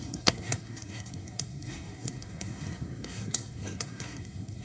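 Small fire of dry twigs and leaves crackling, with sharp irregular pops over a low steady rumble.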